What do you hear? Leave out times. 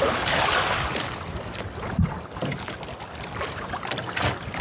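Wind and water noise aboard a small fishing boat at sea.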